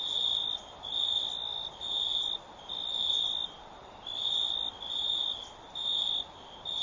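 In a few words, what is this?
cricket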